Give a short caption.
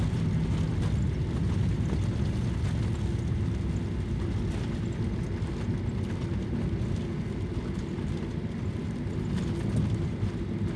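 Cabin noise of a Boeing 737 jet airliner rolling out on the runway just after touchdown: a heavy, steady rumble of engines and wheels that eases gradually as the aircraft slows, with a steady hum coming in and a few faint clicks.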